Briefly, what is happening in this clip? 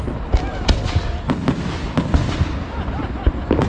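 Fireworks display.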